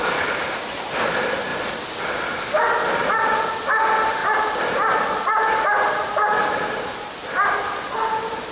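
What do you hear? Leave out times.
Young hounds giving tongue.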